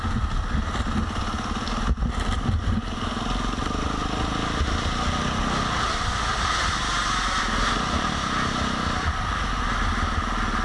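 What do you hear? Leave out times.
Single-cylinder four-stroke KTM 350 SX-F motocross bike running loud and continuously on the track, with the engine note rising and falling under the throttle.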